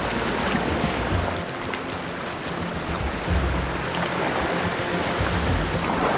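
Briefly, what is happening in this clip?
Ocean surf washing against coastal rocks: a steady rushing of water, with irregular low rumbling.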